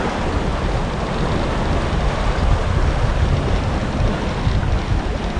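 Wind buffeting the microphone over the steady rush of waves and wake from a sailboat under way at sea.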